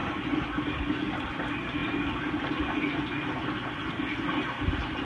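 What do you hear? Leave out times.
Steady rush and gurgle of water circulating in a reef aquarium, with a low hum underneath. A few dull knocks come through.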